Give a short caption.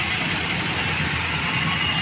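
Steady low rumble with a hiss of roadside street noise, with no single sound standing out.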